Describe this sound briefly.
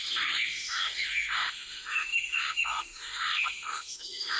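A chorus of frogs calling at a pond, many rapid overlapping trills and croaks, with birds chirping among them.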